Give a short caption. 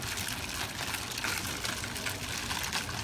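Bird seed pouring through a plastic funnel into a plastic 2-liter bottle.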